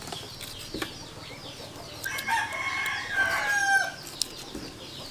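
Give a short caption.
A cleaver chopping sea snail meat on a wooden chopping board, in short scattered knocks.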